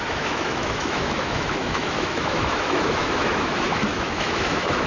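Sea surf washing against the rocks, a steady rushing hiss of waves.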